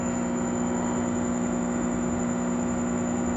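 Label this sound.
hum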